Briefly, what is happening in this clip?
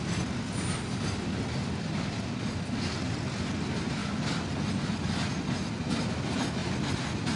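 A freight train of container flatcars rolling steadily past close by, its wheels clicking over the rail joints in a continuous clatter.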